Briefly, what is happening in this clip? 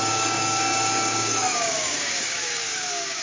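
A trim-router spindle on a CNC router and a shop dust collector running together, a steady high whine over an airy hiss.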